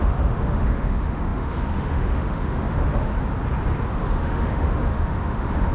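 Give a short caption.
Steady city traffic noise heard from the bridge walkway: a continuous deep rumble of vehicles, with no breaks.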